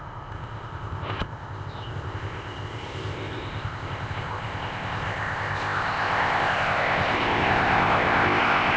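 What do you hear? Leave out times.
A motor vehicle driving past on the road.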